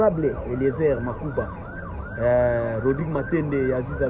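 A siren-like wail sweeping up and down about three times a second, with a voice over it that holds one note about two and a half seconds in.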